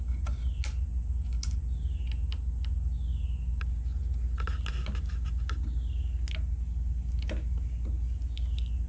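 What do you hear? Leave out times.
A pick tool prying and scraping hot glue off the aluminum housing of a Cummins VGT turbo actuator.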